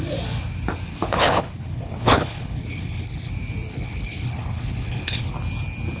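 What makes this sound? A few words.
cutlery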